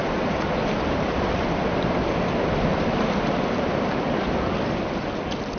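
Steady rush of river water running through a riffle, fading out near the end.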